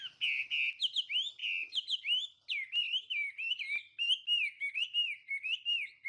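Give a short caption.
Chinese hwamei (Garrulax canorus, a laughingthrush) singing loudly.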